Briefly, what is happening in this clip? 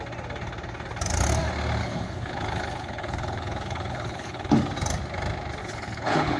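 Mahindra 575 DI tractor's four-cylinder diesel engine running under load, hauling a loaded trolley up a dirt slope.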